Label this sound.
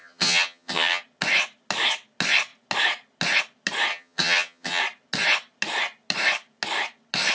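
knife sharpener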